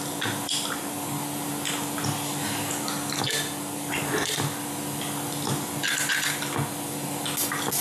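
Low steady hum with scattered small clicks and rustles. The hum stops shortly before the end.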